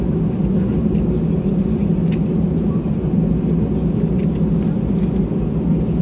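Airbus A320-200 taxiing, heard from inside the cabin: a steady low rumble from the engines and airframe that holds an even level throughout.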